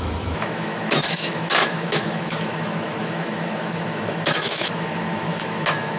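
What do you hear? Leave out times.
Wire cutters snipping through the wires of a wire grill grate, a sharp click with each cut, about eight cuts in all.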